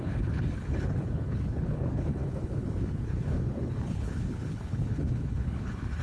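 Wind rushing over the microphone of a phone carried by a skier moving downhill at speed, a steady low rumble.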